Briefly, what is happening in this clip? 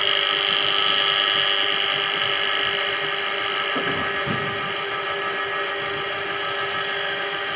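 Electric drain-cleaning machine running steadily, spinning its coiled spiral cable down a blocked drain, with a few short knocks.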